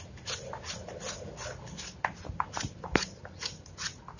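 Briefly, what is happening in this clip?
A rubber bath brush and hands scrubbing a Cavalier King Charles spaniel's wet, shampoo-lathered coat.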